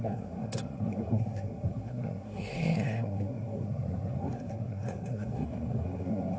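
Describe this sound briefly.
Wheel loader's diesel engine running steadily, heard from inside the cab, with whining tones that waver up and down in pitch as the loader works.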